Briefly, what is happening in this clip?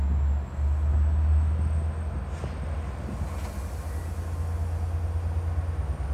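Train at a station.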